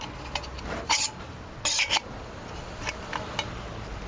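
Titanium cup and metal stove windscreen pot stand clinking and knocking as they are fitted together and handled. There are scattered light clicks, with two louder clatters about one and two seconds in.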